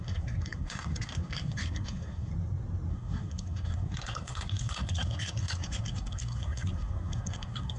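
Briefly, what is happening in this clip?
A raccoon crunching dry pet kibble, in scattered bursts of short crackling chews, over a steady low background rumble.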